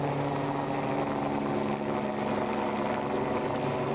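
Helicopter flying away after lifting off from a landing zone, its rotor and turbine running with a steady drone.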